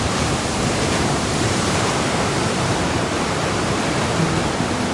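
Steady, even rushing noise like waves washing, with no distinct events; faint low steady tones come in near the end.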